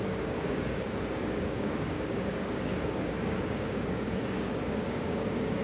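Steady rushing noise with a constant mid-pitched hum from the laser bandsaw rig's equipment running while the laser cuts through thin wood.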